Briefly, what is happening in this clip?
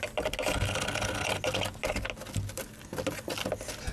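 Brittle, rotted wood of a window sash being picked and broken out by hand.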